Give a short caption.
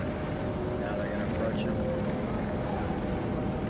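Steady engine drone of a helicopter overhead, with indistinct voices beneath it.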